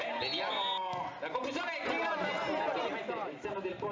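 Voices talking and calling over one another, with crowd chatter behind them.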